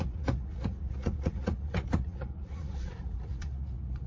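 Inside a moving car: steady low engine and road rumble, with a run of sharp clicks or taps, several a second, through roughly the first half.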